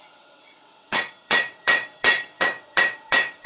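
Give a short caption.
Hand hammer beating a red-hot bar on a steel anvil: a few single blows.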